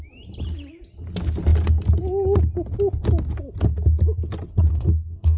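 Irregular knocks and clatter of a small crappie being landed and handled on a plastic fishing kayak, over a low rumble, with a few short wavering voice-like tones in the middle.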